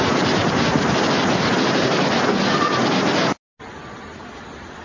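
Floodwater rushing down a street, a loud steady rush of water noise. About three and a half seconds in it cuts off abruptly and, after a moment's gap, a quieter steady rush goes on.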